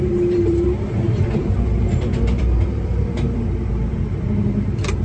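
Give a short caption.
John Deere 8320R tractor running steadily under load while pulling a plow through sandy soil, a low rumble with a few short clicks and rattles.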